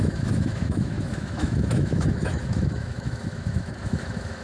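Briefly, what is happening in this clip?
A motor running with a low, uneven rumble.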